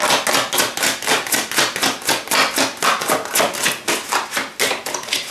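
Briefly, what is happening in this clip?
A deck of oracle cards being shuffled by hand.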